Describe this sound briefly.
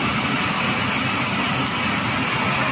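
Steady mechanical drone of running machinery: an even rushing noise over a low hum.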